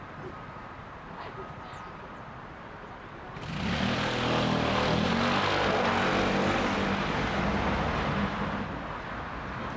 Queens University, Belfast, UK - Queens University Belfast
Recording in front of the local university, space is calmer, windy, and less commotion in the area. This is five days after the new Lockdown 2 in Belfast started.
Northern Ireland, United Kingdom, 21 October, 19:02